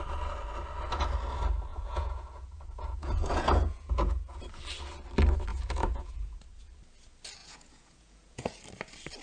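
Foil-faced car sound-deadening mat being handled, marked with a pen and pressed into a 3D-printed plastic case: irregular crinkling and scraping with scattered clicks, louder around the middle and a few sharp clicks near the end.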